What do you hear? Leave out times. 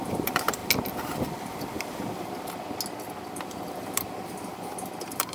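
Scattered light metallic clicks and clinks as a reel mower's wheel is pulled off its axle and a screwdriver works at the bare shaft end to remove the small drive parts.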